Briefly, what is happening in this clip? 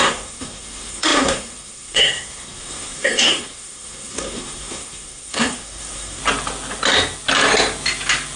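Irregular clinks and taps of teapots, small tea glasses and spoons being handled, a few with a short ringing tone.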